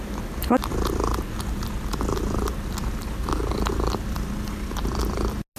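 Orange tabby cat purring steadily, close to the microphone. About half a second in there is a brief, sharp rising chirp, and the sound cuts off near the end.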